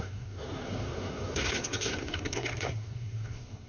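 A quick run of small, sharp plastic clicks and taps, starting about one and a half seconds in and lasting about a second, as fingers handle the opened plastic body of a Samsung Galaxy Note II phone.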